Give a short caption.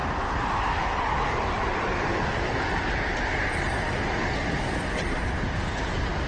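Steady road traffic noise with a heavy low rumble, heard while riding a road bike along a busy town road.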